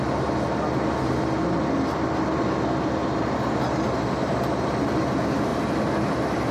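Steady engine and road noise of a Marcopolo G6 intercity coach driving along the highway, an even drone with a faint steady hum.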